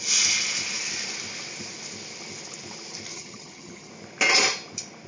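Hot water poured into a hot kadai of fried chicken and potato masala, hissing and sizzling loudly as it hits the pan and dying down over a couple of seconds. About four and a half seconds in, a short loud metal clatter of a spoon against the pan.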